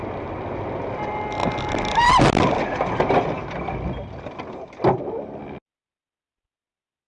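Dashcam audio of a car driving, then a loud crash about two seconds in, with a short rising squeal and a clatter of knocks, and another sharp knock near five seconds. The sound cuts off abruptly near six seconds.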